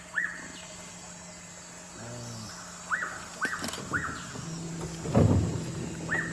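Forest birds calling in short rising-and-falling chirps, three at a time about half a second apart, repeated three times, over a steady high-pitched insect drone. A brief low noise comes about five seconds in.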